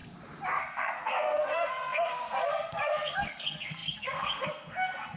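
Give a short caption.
A pack of beagles baying continuously while running a rabbit, several dogs' voices overlapping.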